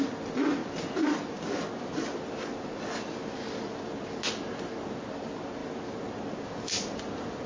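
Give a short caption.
Hands working duct-tape strips on a resin-printer vat's FEP film.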